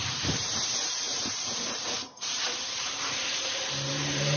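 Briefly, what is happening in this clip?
Gravity-feed spray gun spraying paint with compressed air: a steady hiss, with a few brief breaks in the spray.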